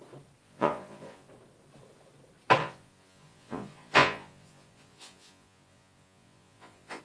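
Kitchen cupboard and bottles being handled: a string of sharp clunks and knocks as a door is worked and bottles are taken out and set down on the counter, the loudest two about two and a half and four seconds in.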